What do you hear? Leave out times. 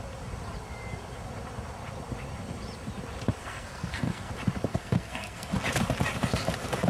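Horse cantering on a sand arena.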